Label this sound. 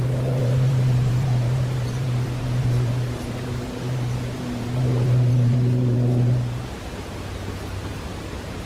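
birds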